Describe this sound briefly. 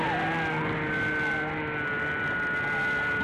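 Beta 1400 RC model airplane's motor and propeller, heard up close from the onboard camera.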